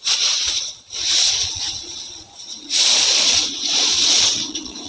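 Rustling of leaves, vines and undergrowth with footsteps as someone pushes through thick vegetation, in several bursts, the loudest about three seconds in.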